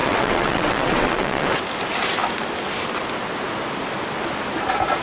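Steady rushing of a fast river current, dropping a little in level about two seconds in, with a few light knocks near the end.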